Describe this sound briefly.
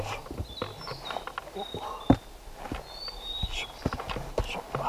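Boots scuffing and knocking on rock and roots as hikers scramble up a steep mountain trail.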